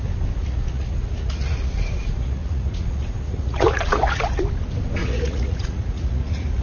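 A hooked fish splashing and thrashing at the water's surface beside the boat, a short burst of splashes about three and a half seconds in.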